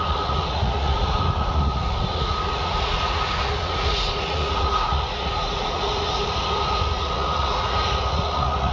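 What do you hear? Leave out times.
Airbus A350's Rolls-Royce Trent XWB turbofan engines running at low power as the airliner rolls on the ground.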